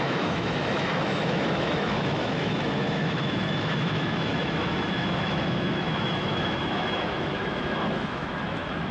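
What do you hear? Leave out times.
Boeing 747-400 freighter's four jet engines at takeoff power as it climbs out, a loud steady rumble with a high whine that slowly falls in pitch as the jet passes and draws away.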